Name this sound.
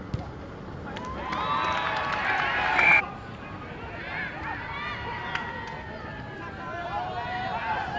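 rugby match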